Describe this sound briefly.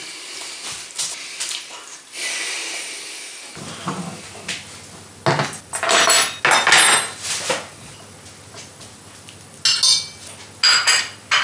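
China plates and cutlery clattering on a wooden table as plates are set down and swapped.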